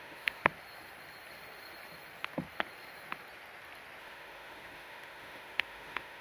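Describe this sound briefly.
Steady rain falling, with irregular sharp taps of raindrops striking close by.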